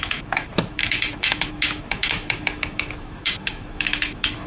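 Rapid, irregular sharp clicks and taps of hard plastic as the alarm clock's plastic case and the hot glue gun are handled and pressed together.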